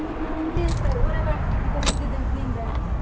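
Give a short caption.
Riding an e-bike.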